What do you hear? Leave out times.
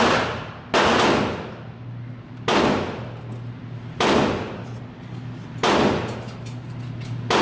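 Gunshots from other shooters at an indoor range.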